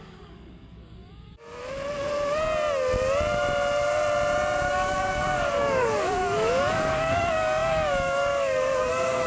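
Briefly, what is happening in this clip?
FPV mini quadcopter's Sunnysky 2204 2300kv brushless motors spinning 5-inch GemFan props.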